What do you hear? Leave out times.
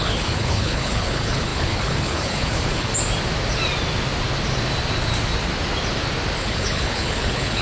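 Backyard songbirds calling, Northern Cardinal and American Goldfinches among them.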